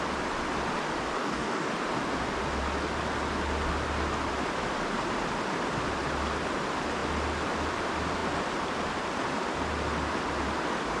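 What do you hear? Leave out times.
Steady rush of a mountain stream's flowing water, an even unbroken hiss.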